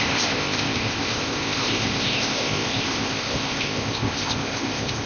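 Chicken, onion and tomato in a hot karahi hissing steadily as a splash of water is sprinkled in by hand, with a few faint clicks.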